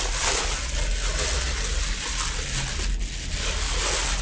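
Thin clear plastic bag crinkling and rustling steadily as hands unwrap a camera body from it.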